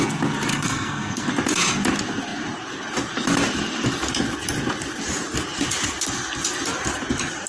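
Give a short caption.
Screwdriver driving screws to fasten a circuit board onto a TV's sheet-metal back panel: irregular clicks, taps and scrapes of metal on metal.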